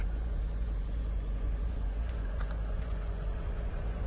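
Range Rover 4.4 TDV8 twin-turbo diesel V8 idling steadily, heard from inside the cabin.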